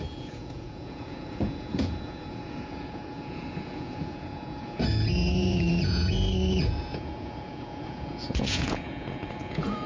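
Onefinity CNC's stepper motors whining steadily for about two seconds in the middle as the gantry jogs at slow speed toward the probe block, with a short break partway through. A few light clicks before and after, from the jog controller's buttons.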